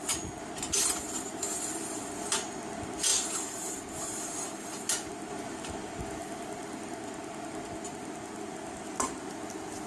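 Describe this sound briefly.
Steady background hum, broken by a handful of short, sharp metallic clicks and knocks as a square steel-tube bracket is handled and held in place on an ATV's rear frame.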